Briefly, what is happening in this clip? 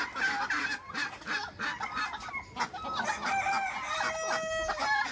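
A flock of chickens clucking and calling, with roosters crowing.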